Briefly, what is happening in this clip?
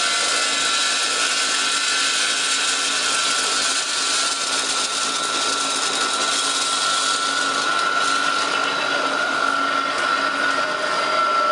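Stainless-steel colloid mill grinding peanuts into peanut butter, its electric motor and grinding head running steadily with a high whine.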